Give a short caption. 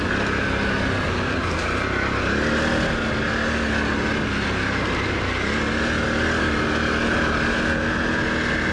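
Can-Am Renegade ATV's Rotax V-twin engine running under way along a trail, its pitch rising and falling a little as the throttle changes, with a few brief knocks later on.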